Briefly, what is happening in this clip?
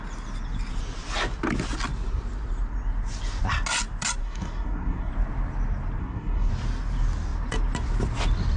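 Steel brick trowel working mortar and bricks: scrapes of the blade and scattered sharp taps and knocks as a brick is set, over a steady low rumble.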